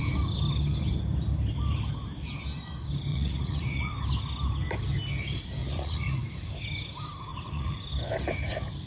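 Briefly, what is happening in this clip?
Rural outdoor ambience.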